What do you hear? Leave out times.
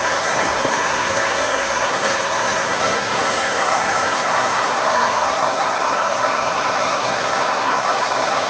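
Small engine of a motorized bicycle running under way.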